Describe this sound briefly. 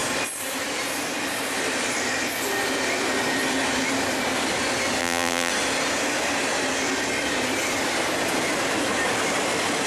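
Double-stack intermodal freight cars of a BNSF train rolling past at speed: a steady, loud rumble and rattle of steel wheels on rail.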